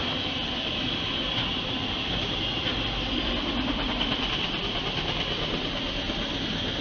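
Freight train's autorack cars rolling past on the rails as the end of the train goes by. There is a steady rumble with a steady high-pitched tone over it.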